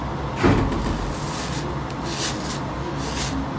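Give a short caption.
Bristle hairbrush strokes through damp, conditioned hair.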